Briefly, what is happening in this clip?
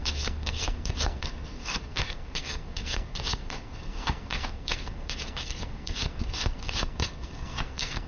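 A deck of tarot cards being shuffled by hand.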